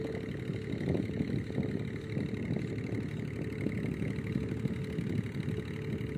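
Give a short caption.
Massey Ferguson 135 tractor's three-cylinder diesel engine running steadily under load as it works a waterlogged field, a constant drone that wavers slightly in pitch.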